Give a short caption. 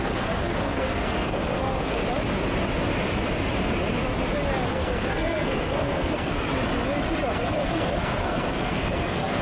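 Muddy floodwater from a cloudburst flash flood rushing down a river channel in a loud, steady torrent, with people's voices faintly over it.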